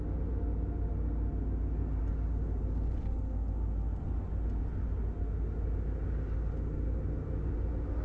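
Steady low rumble of engine and road noise inside a Ford Super Duty pickup's cab while it drives along the highway.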